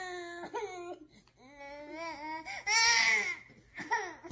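A baby girl crying: one long held wail, then wavering cries, with the loudest wail about two and a half seconds in, breaking into short sobbing cries near the end.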